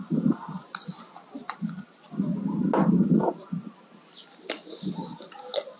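A few sharp clicks and knocks, the loudest a little over two seconds in, among low muffled thuds.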